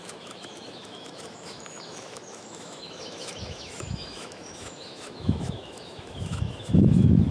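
Blade of a Mikov Fixir folding knife shaving thin curls off a wooden stick, short scraping strokes that get louder near the end. Birds chirp faintly in the background.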